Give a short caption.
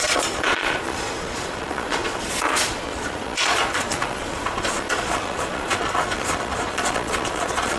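Scattered, irregular clicks and knocks of bolts being taken out and the plastic recoil starter cover being worked loose and lifted off a small 63cc generator engine.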